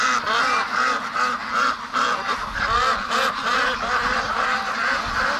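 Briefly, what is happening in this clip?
A large flock of domestic ducks, mostly Pekins, quacking all at once in a dense chorus of overlapping calls.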